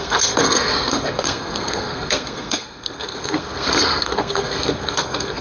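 Plastic parts of a small transforming robot figure being handled: scattered small clicks and knocks as a shoulder pad is worked along a tight slide joint and clicks into its lock positions, the sharpest click about two seconds in.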